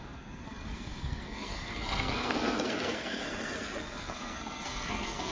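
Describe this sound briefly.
Arrma Mojave 8S RC truck's brushless electric motor whining as the truck drives through grass.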